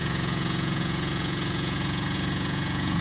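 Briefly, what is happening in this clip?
A homemade paramotor's single-cylinder four-stroke engine runs hard under load, driving its propeller to produce ground thrust. Its exhaust is choked by a dB-killer baffle.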